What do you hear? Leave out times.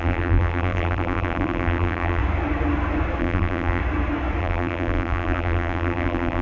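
Amtrak Southwest Chief standing at the platform, its diesel locomotives idling with a steady low rumble and drone.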